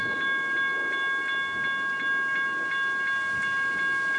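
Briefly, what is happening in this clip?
Railroad crossing bells ringing continuously, a steady cluster of high tones, over a low rumble that swells and fades. The crossing stays activated and keeps ringing while light rail trains stop and turn around short of it at a switch.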